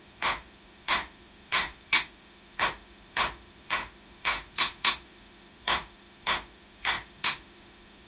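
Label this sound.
hammer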